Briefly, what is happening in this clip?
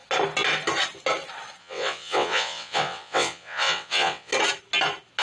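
A metal spoon clinking and scraping against a stainless steel frying pan.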